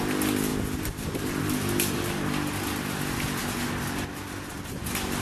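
Boeing 737 MAX 8's CFM LEAP-1B jet engines running at low taxi power, a steady hum with a few low tones over a rushing noise.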